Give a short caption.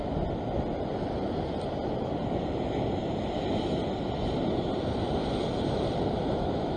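Ocean waves surging and washing over a rock ledge, a steady rush of surf with wind.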